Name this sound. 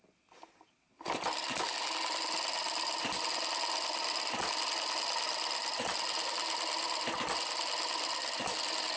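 model engine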